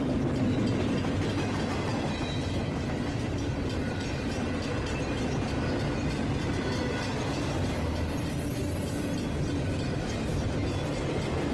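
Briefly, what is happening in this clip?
Double-stack intermodal freight train passing at close range: a steady clatter and rumble of its wheels on the rails.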